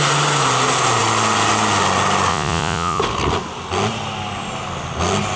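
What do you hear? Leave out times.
Diesel engine of a modified International pulling tractor at full throttle, dragging a weight-transfer sled.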